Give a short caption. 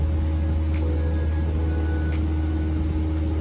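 Cabin noise of a single-engine light aircraft in flight: the piston engine and propeller run with a steady, loud drone.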